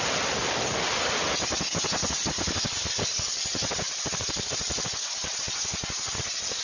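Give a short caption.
High-pressure steam jetting from the steam gun of a stainless-steel mobile steam car washer.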